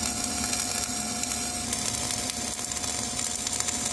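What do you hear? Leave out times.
Dual-shield flux-cored MIG welding arc burning steadily as a weld run is laid with 1.2 mm wire at about 27 volts.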